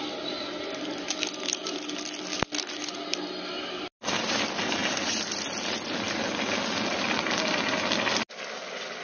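A plastic bag crinkling as grains are shaken onto hot coals, with scattered crackles. After a sudden cut about three and a half seconds in, a pot boils with a steady hiss, quieter after a second cut near the end.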